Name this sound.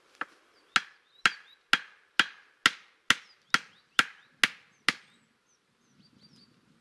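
hatchet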